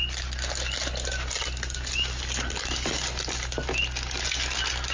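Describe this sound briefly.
Thin plastic toy bag crinkling and crackling in irregular handfuls as it is squeezed and pulled at to open it. Faint short high chirps recur throughout over a steady low hum.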